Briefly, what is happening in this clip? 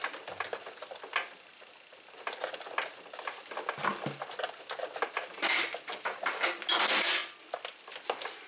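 Socket wrench clicking and metal tools clinking as a spark plug is threaded into a 150cc four-stroke go-kart engine's aluminium head and tightened.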